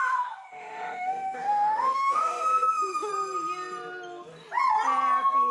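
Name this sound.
dog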